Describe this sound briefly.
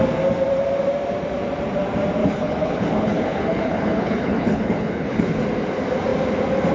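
JR West 681 series electric train accelerating away.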